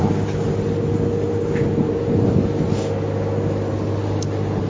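A steady low engine-like drone holding one pitch, with a couple of faint ticks in the second half.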